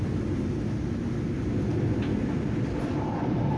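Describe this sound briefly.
Mugunghwa-ho passenger train running fast, heard from inside the coach: a steady rumble of wheels on rail with a low hum underneath.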